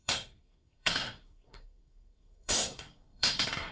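Hand hammer striking a steel punch held on red-hot steel on an anvil, driving it down to punch a hole through a forged tong half. There are five sharp metallic blows with short ringing, unevenly spaced about a second apart, and two light taps between them.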